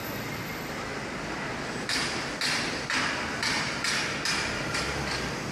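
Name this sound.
hammer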